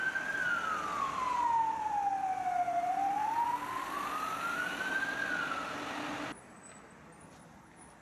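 Vehicle siren wailing, its pitch sliding slowly up and down about every five seconds. It cuts off abruptly about six and a half seconds in, leaving faint traffic noise.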